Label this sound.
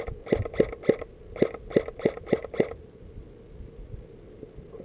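airsoft gun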